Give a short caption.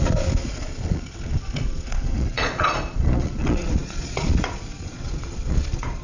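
Chopped ginger and garlic frying with sliced onions and curry leaves in oil in a stainless steel pot, sizzling steadily. A wooden spatula stirs and scrapes against the pot, making repeated irregular knocks.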